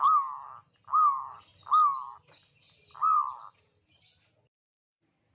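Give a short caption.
Zebra dove (local perkutut) singing in the loud 'kerot nguwor' style.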